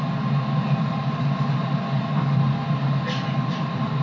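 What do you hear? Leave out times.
Running sound of a JR 211 series electric train with external-fan traction motors: a steady drone with several held motor tones at constant speed.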